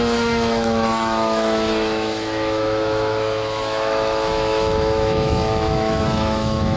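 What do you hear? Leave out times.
Radio-controlled model airplane flying past, the drone of its motor and propeller steady in level.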